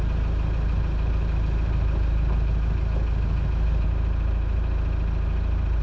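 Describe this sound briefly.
Towboat's engine idling steadily, a constant low hum with no change in speed.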